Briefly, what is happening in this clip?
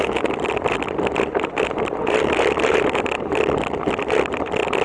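Bicycle rolling over rough, cracked asphalt, heard through a bike-mounted camera.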